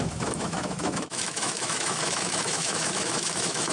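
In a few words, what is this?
thunderstorm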